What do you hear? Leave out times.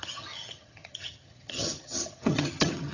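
Eating sounds during a noodle meal: scattered clicks and knocks of utensils against a dish.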